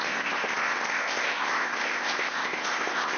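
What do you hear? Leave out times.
Audience applauding.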